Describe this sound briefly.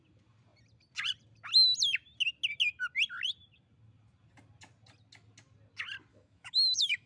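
Oriental magpie-robin singing.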